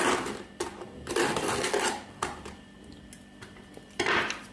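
A table knife scraping butter across a slice of crisp toast in several strokes, then a single louder clatter about four seconds in.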